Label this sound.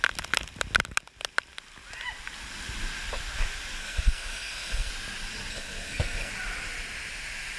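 waterfall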